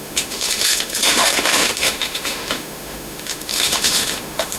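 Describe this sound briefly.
Foil trading-card pack wrappers being torn open and crinkled by hand.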